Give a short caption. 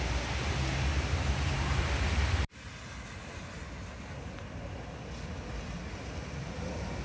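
Road traffic on a rain-wet road: buses and cars passing with tyre hiss and engine rumble.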